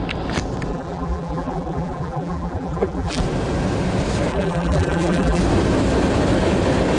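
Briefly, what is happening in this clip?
Freight cars of a BNSF manifest train rolling over a grade crossing.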